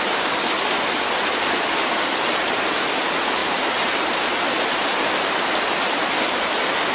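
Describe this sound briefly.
Heavy rain pouring steadily onto river water.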